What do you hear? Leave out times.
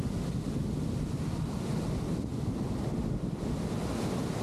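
Breaking surf and foaming whitewater washing close by, with strong wind rumbling on the microphone.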